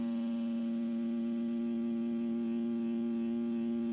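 Two steady pure tones, about 232 Hz and 340 Hz, sounding together from an amplified speaker whose cone is covered by a stretched balloon membrane carrying a small mirror. The tones are test notes chosen to set the mirror vibrating so that a reflected laser beam draws a spinning pattern.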